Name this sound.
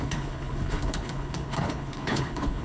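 screwdriver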